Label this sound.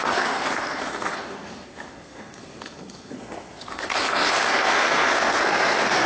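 applause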